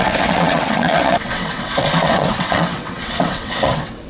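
Spinning fishing reel being cranked to wind line onto its spool: a busy whir that eases after about a second and a half into a few separate turns, stopping near the end.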